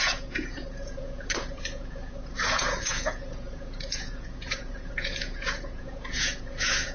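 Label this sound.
rustling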